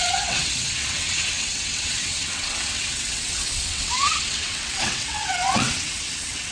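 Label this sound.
monkey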